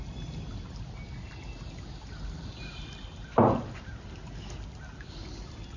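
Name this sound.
metal ingots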